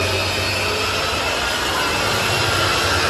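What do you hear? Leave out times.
Electric rotary car polisher running steadily with a whine, its foam pad spinning polishing compound over fresh car paint; the pitch wavers slightly as the pad is pressed and moved across the panel.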